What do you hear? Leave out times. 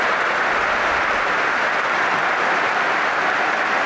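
Large football stadium crowd clapping steadily and unbroken: a minute's applause held as a tribute.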